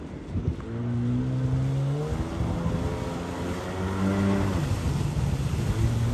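Jet ski engine running hard at speed, its note rising and falling a few times as the craft accelerates and turns.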